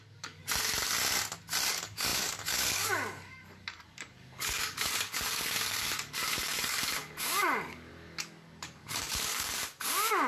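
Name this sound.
impact wrench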